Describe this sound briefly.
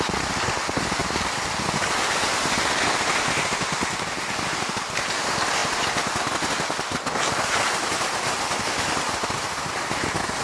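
Skis gliding fast over crusted snow: a steady crackling hiss packed with small crunches.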